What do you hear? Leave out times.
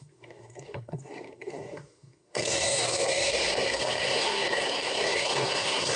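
A few scattered light clicks and knocks.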